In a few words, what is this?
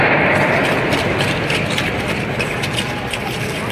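starting signal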